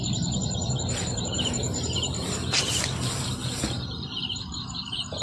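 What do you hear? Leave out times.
Birds chirping over a steady, high-pitched trill, with a few short sharp clicks.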